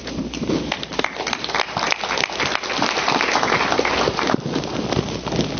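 Audience applause: many separate hand claps, thinning out toward the end.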